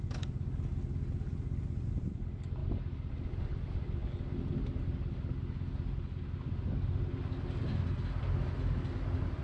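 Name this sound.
engine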